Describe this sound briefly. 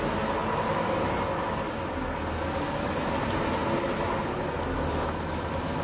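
Scania N230UD double-decker bus heard from inside the cabin, its diesel engine and drivetrain running as the bus drives.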